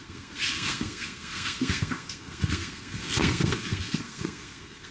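Scuffing and scraping of a caver moving through a narrow rock passage: boots and clothing rubbing on rock, in an irregular run of small knocks. A cluster of louder knocks comes about three and a half seconds in.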